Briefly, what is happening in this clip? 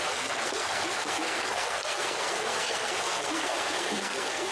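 Running water flowing steadily, like a small stream.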